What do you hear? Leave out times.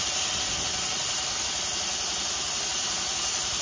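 Sawmill saw running steadily while a wattle log is fed through it for cutting.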